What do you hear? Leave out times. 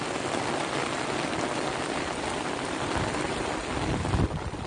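Heavy rain falling steadily, a dense hiss.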